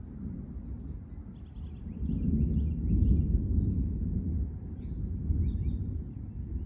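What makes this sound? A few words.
thunder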